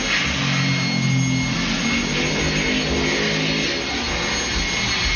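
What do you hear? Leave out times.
An electric shop machine running steadily: a high, even whine over a rush of air.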